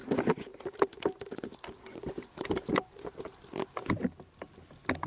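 Irregular knocks, clicks and rubbing noises from close handling of the microphone, as when a handheld camera is moved about.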